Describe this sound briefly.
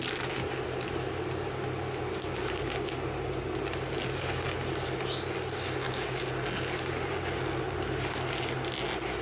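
Foil-faced foam insulation sheet rustling and crinkling with scattered light crackles as it is pressed and smoothed against the van's metal. A steady low hum runs underneath, and three brief rising chirps stand out.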